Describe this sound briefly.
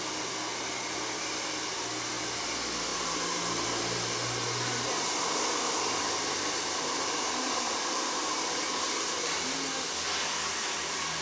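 Hair dryer blowing steadily, a continuous even rushing of air with a faint low motor hum.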